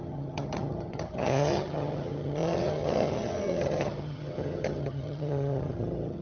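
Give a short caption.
Modified Japanese performance car engines revving hard and accelerating away, one car after another, beginning with a Mazda RX-7's twin-rotor rotary. The engine note climbs and falls in repeated sweeps, with sharp crackles and pops from the exhausts between revs.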